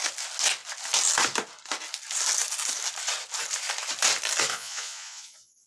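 Yellow padded paper mailer envelope being torn open by hand: continuous crinkling and crackling of the paper, broken by several sharp ripping pulls, then it stops near the end.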